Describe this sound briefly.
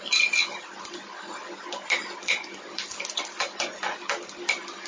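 Steel spatula clinking and scraping against a non-stick wok as cashew pieces are stirred in ghee, in irregular taps and scrapes.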